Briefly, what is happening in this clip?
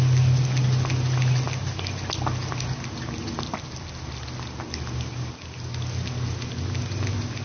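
Black-and-white cat lapping cat milk from a small bowl: faint wet clicks of the tongue, over a steady low rumble.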